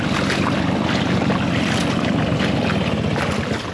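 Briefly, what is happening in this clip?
Small two-stroke scooter engine running as the scooter is taken through a shallow stony stream, with water splashing and stones clicking around the wheels.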